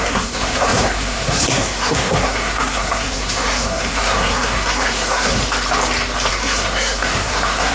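Pot of ogbono soup simmering on the hob: a faint, steady bubbling with small pops and crackles, and a light knock about one and a half seconds in.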